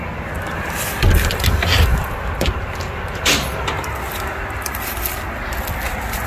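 A panel door handled and shut with a heavy thud about a second in, followed by a few rattling knocks and a couple of clicks, over a steady low rumble.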